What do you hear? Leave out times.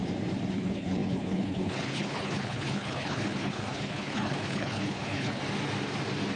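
A 1968 Dodge Charger's 440 big-block V8, on a newly fitted Edelbrock fuel injection, idling steadily. It is running rich, at about 11.5:1 air-fuel, with a smoky exhaust.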